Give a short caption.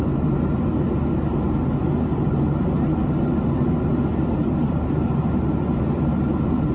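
Steady, loud cabin noise of a Boeing 737 jetliner, heard from inside at a window seat: jet engine and airflow noise, deep and even, with no change in pitch or level.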